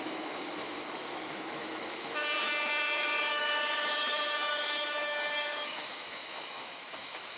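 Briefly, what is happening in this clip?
Izukyu 2100 series Resort 21 electric train moving off and away.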